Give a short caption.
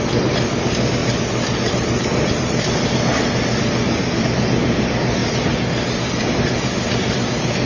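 Grey Expandothane liquid roof coating sprayed from a hose-fed spray gun: a steady hiss over a continuous machine hum from the spraying rig.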